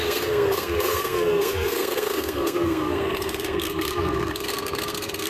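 Dirt bike engine revved several times in quick rising sweeps, then running at a steady pitch as the bike pulls away, with another rev near the end.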